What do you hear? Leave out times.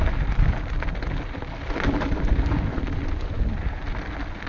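Commencal Meta SX mountain bike descending a loose rocky trail: tyres crunching and rattling over scattered stones, with a dense patter of small knocks and clatter from the bike, under a low rumble of wind on the microphone.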